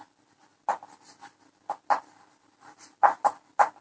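Chalk writing on a chalkboard: about six short scratches and taps of the chalk, spaced unevenly, as a word is written.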